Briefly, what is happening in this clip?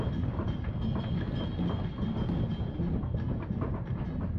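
Steady rush of wind and water on a sailing yacht under way, with irregular clicks and knocks from the cockpit.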